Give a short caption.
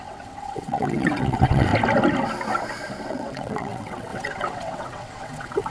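A scuba diver breathing through a regulator underwater.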